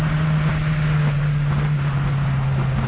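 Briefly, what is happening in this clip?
Motorcycle engine running at a steady cruising speed, a low drone over wind rush on the microphone.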